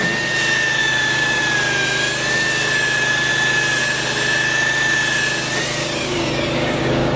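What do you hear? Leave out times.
Ryobi belt sander running on a timber board with finer sandpaper: a steady high motor whine over the hiss of the belt on the wood.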